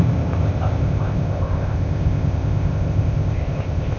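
Armoured vehicle's engine running with a steady low rumble.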